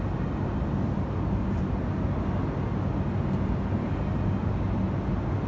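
Steady low rumble of vehicle traffic and running engines, with a faint even hum and no sudden events.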